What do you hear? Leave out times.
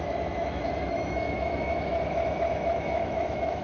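GM-engined Electroputere Class 65 diesel-electric locomotive running at a standstill just after start-up, a loud steady engine drone.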